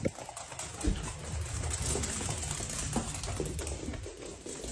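A small puppy's claws clicking and pattering on a hard wooden floor as it runs, with a rustling noise swelling in the middle.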